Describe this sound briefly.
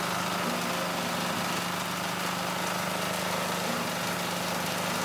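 Small engine on a coconut-frond shredder running steadily at constant speed while palm fronds are fed into the shredder's hopper.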